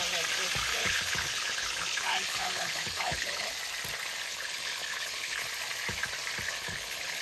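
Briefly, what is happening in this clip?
Whole seasoned red snapper frying in hot oil: a steady, dense crackling sizzle.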